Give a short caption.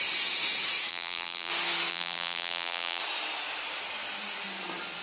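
Handheld electric marble cutter running in a strip of pearl black granite.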